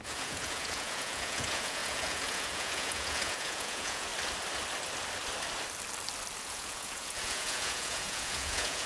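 Heavy rain pouring down steadily, an even hiss of a downpour.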